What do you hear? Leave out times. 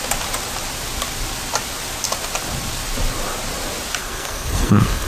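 Computer keyboard typing: soft, irregular keystrokes as a line of code is entered.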